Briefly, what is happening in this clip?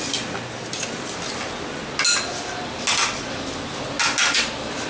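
Knife cutting set jelly in a tray, the blade clicking and tapping against the tray.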